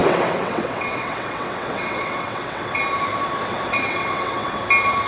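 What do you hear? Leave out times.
The noise of a just-passed freight train fading out.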